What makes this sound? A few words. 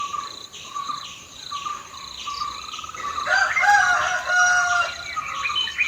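insects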